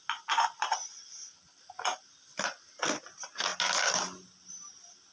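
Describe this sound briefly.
Small plastic toy pots and lids clicking and clattering as they are handled and set into a cardboard toy-kitchen box.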